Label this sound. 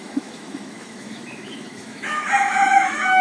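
bird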